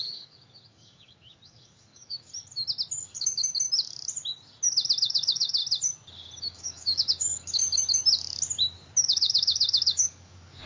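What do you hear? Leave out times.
Birds chirping and singing, with rapid trilling runs.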